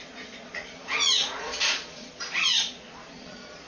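An animal calls twice, each call sweeping downward in pitch, with a short hiss-like burst between the two calls.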